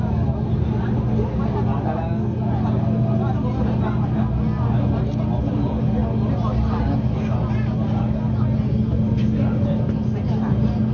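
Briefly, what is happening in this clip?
Inside a moving MTR K-train carriage: a steady low hum with the train's running rumble, and passengers talking over it.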